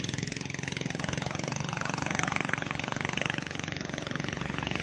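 Speedboat outboard motor running steadily at low speed, with faint voices behind it.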